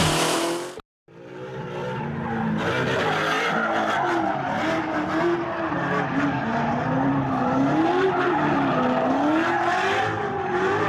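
Muscle car doing a burnout: the engine held at high revs while the spinning tyres squeal in a tone that wavers slowly up and down. It starts after an abrupt cut about half a second in, from another loud sound.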